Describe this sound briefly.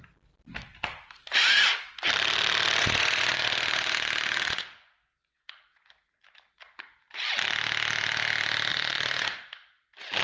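Makita cordless impact tool being run in short trigger pulls.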